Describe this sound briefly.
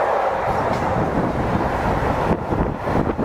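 Electric-hauled freight train of covered sliding-wall wagons rolling past at speed.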